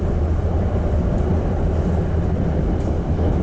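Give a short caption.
Hokkaido Shinkansen train running at speed, heard from inside the passenger cabin: a steady low rumble of wheels and running gear with a faint steady whine over it.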